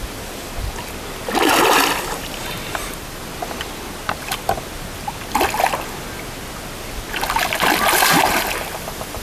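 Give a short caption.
A hooked carp splashing and thrashing at the surface close to the bank as it is played in: four bouts of splashing.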